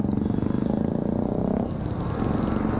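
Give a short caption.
Yamaha RX135's two-stroke single-cylinder engine pulling under way.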